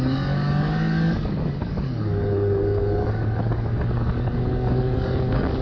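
Off-road buggy's fuel-injected engine pulling under throttle. Its pitch rises for about the first second and a half, falls back, then holds steady at a cruise.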